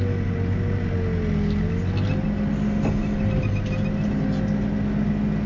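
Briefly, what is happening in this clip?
Backhoe's diesel engine and hydraulics running steadily under working load, the pitch dipping and rising slightly as the machine digs, with a few faint clinks.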